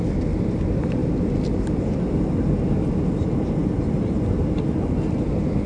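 Steady low rumble of a Boeing 737's jet engines and rushing airflow, heard inside the passenger cabin, with a couple of faint clicks about one and a half seconds in.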